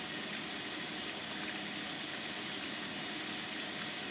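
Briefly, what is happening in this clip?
Water running down the stepped spillway of a Lego model dam, a steady, even splashing hiss.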